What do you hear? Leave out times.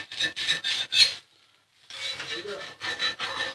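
A metal spatula scrapes and rubs over a flatbread on a stone griddle in rough, repeated strokes.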